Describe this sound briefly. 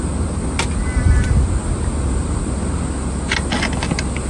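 Handling noises as a cloth snake bag holding a carpet python is worked out from under a hot water tank.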